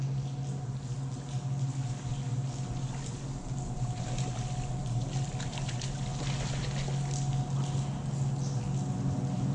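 A boat motor running steadily with a low, even hum that grows louder near the end, with light splashing and ticks as a crappie is drawn into a landing net.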